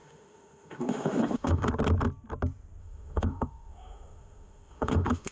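Airsoft guns firing in an exchange of shots: sharp, loud cracks in quick clusters starting about half a second in, a couple of single shots near the middle, and another burst near the end.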